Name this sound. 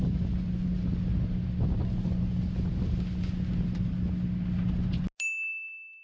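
boat engine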